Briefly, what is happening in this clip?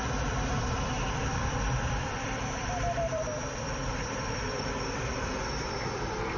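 Glider cockpit in flight: a steady rush of airflow noise, with the variometer's audio tone sliding slowly up and down in pitch as the glider meets lift and sink.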